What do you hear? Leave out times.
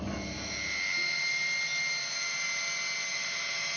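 Lathe running with a steel excavator boom pin spinning in its chuck.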